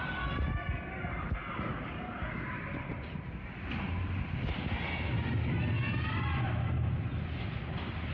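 Ice hockey play in an echoing rink: skate blades scraping the ice, with several sharp clacks of stick on puck or puck off the boards, and players' calls.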